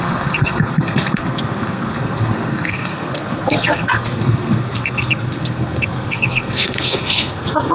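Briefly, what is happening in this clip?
Three-week-old Muscovy ducklings peeping in runs of short, high chirps, mixed with hens clucking.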